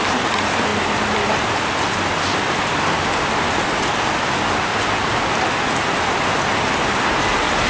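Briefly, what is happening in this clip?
Steady rain falling, an even hiss.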